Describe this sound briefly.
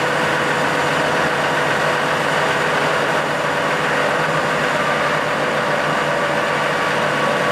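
Dodge Ram 5500's 6.7-litre Cummins turbo-diesel idling steadily, powering the hydraulics of the Versalift aerial boom as it is operated. A constant hum with a steady whine over it.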